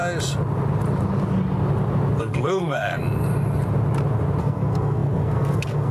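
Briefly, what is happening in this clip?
Inside the cabin of a moving Mercedes-Benz car: a steady low engine and road drone.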